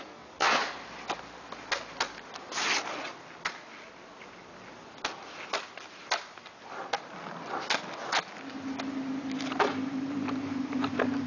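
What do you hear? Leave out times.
Skateboard deck and wheels knocking and clacking on a hard court surface during freestyle tricks: a series of sharp knocks.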